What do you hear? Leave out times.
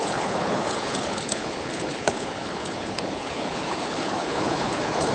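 Sea water lapping and splashing around a kayak, with wind on the microphone. Scattered small clicks and rattles come from fishing tackle being handled.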